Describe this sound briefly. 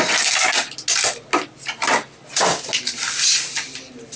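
Foil-wrapped trading card packs and their cardboard box being handled: a quick run of short crinkles, rustles and taps as the box is opened and the packs are taken out and set down on the desk.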